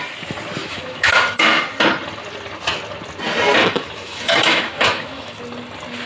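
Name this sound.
pot lid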